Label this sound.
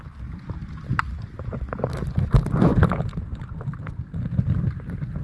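underwater water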